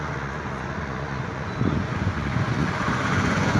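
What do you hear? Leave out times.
Road traffic: a steady wash of passing vehicles.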